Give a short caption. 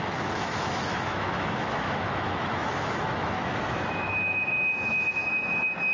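A 2700 series diesel express train running into the station with a steady rumble of engines and wheels.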